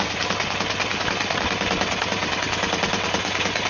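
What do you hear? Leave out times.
Small Marklin toy steam donkey engine with a single-acting cylinder running steadily, making a rapid, even beat of exhaust puffs and mechanical clatter over a low steady hum.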